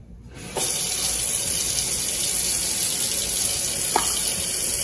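Kitchen tap turned on about half a second in and running steadily.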